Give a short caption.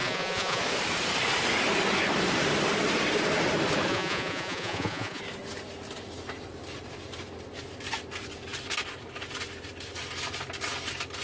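Ryko SoftGloss Maxx 5 soft-cloth car wash working over the car, heard from inside the cabin.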